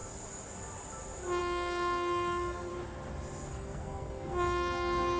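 Train whistle sounding two long, steady blasts, each about a second and a half, over a low rumble. Two long blasts are the railroad signal that the train is about to move off.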